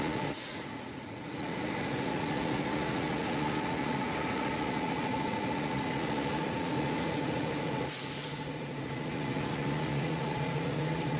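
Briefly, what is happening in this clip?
Egg tray pulp-moulding production line running, with its Roots vacuum blower and motors giving a loud steady hum with a low drone and a higher whine.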